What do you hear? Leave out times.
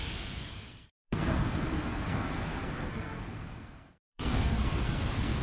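Fast, muddy river rushing through rapids and over a weir, a steady loud hiss of water.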